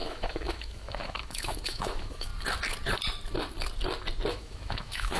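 Close-miked eating: a person biting and chewing a mouthful of food, a quick run of crisp crunches that is sparse at first and comes thick and fast from about one and a half seconds in.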